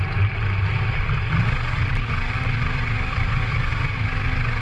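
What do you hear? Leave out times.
Homemade crosskart buggy's Honda CBR1000 inline-four motorcycle engine running as the buggy is driven, heard from on board, revs rising and falling.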